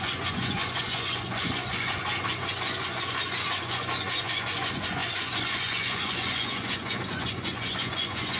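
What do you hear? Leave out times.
Bulldozer working: a steady low engine hum under a dense, rapid clatter like steel tracks running over gravel.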